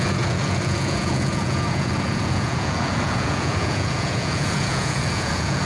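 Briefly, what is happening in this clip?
Road traffic: trucks, a jeepney, motorcycles and a bus driving past one after another, with engine hum.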